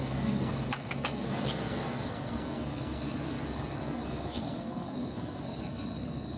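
A cricket trills continuously at a high, steady pitch over a steady low rumble of background noise. A few sharp clicks cut in, the loudest near the end.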